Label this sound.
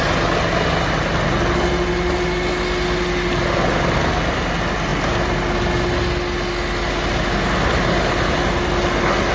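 wood chipper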